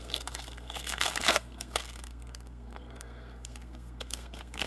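A plastic trading card pack wrapper being torn open and crinkled, in a cluster of crackles in the first two seconds, then a few smaller rustles, with more crinkling near the end.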